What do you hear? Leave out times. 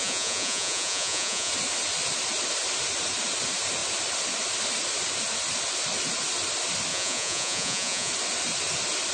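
Multi-tiered waterfall pouring down a rock face into a plunge pool: a steady, even rush of falling water.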